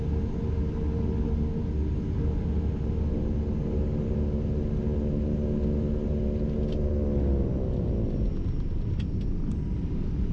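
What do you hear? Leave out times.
The King Air A100's twin Pratt & Whitney PT6A turboprop engines and propellers, heard from inside the cockpit.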